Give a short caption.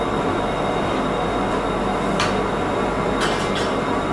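Large aluminium pot of pulav rice and vegetables at a hard, frothing boil, with a steady rushing noise throughout.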